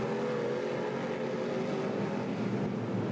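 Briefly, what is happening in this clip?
Several modified hobby stock race car engines running at once, loud and steady.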